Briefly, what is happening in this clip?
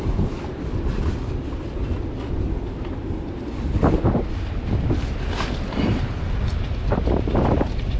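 Wind buffeting the microphone with a steady low rumble, broken by a few short knocks and rustles as a rolled sail is handled and lowered into an inflatable dinghy.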